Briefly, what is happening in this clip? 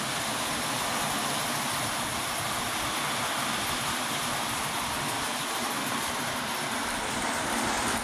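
Lionel post-war O-gauge steam locomotives and tinplate cars running on three-rail track: a steady whirring rattle of electric motors and metal wheels on tinplate rail, with a thin high whine over it.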